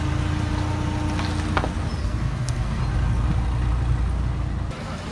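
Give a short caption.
Minivan engine running under load as it climbs over a steep concrete slope.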